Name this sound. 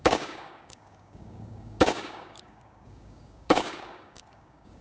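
revolver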